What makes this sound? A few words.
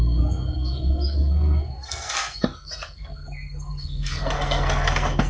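birds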